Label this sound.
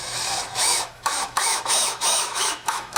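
cordless drill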